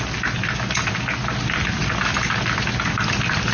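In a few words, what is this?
frying oil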